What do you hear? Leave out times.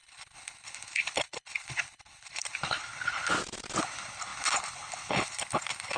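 Typing on a computer keyboard.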